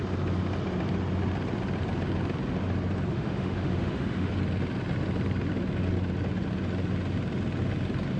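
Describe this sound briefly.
Kubota ZT155 single-cylinder diesel engine of a two-wheel walking tractor running steadily and loudly under load while the tractor is stuck in mud.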